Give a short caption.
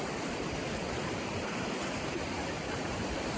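Ocean surf washing up a sandy beach, foam rushing in and drawing back in swells, with wind buffeting the microphone.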